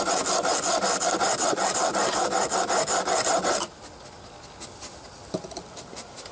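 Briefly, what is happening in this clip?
A chisel being honed on a handheld sharpening stone.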